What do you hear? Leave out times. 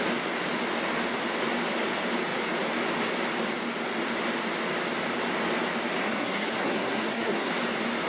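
Freight train headed by a class 231 diesel locomotive passing close by.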